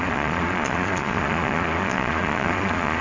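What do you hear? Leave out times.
Hot oil sizzling steadily as snack pellets deep-fry and puff up in a wire basket, over a steady low hum.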